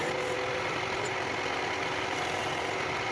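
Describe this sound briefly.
Wood lathe running with a steady motor hum and whine while a hand-held turning chisel cuts the spinning wooden bench leg, the scraping of the tool on the wood coming and going irregularly.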